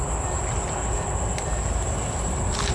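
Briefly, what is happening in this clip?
Footsteps wading through wet grass and shallow water.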